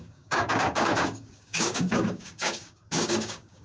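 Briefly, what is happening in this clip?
A hand tool working against a bathroom wall by the PVC panels.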